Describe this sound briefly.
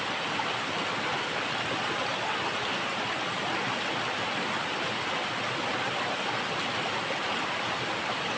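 Steady rushing of a rocky stream pouring over a small cascade and rapids.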